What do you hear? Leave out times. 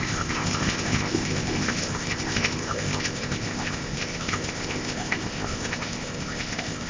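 Running water, a steady, unbroken rush.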